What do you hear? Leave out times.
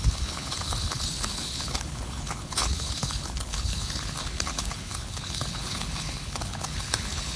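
Small wood fire crackling, with scattered sharp pops over a steady low rumble.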